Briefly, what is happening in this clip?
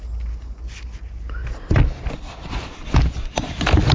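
Close handling noise as cycling gloves are pulled on and adjusted: rubbing and rustling of glove fabric.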